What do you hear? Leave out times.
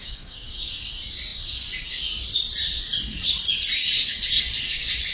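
Many roosting edible-nest swiftlets twittering together in a rapid, high-pitched chatter.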